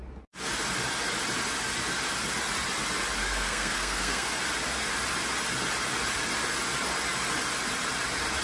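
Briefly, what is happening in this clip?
Handheld hair dryer blowing steadily as it dries wet hair.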